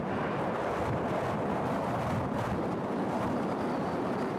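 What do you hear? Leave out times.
Airbus A340-300 on final approach and landing flare.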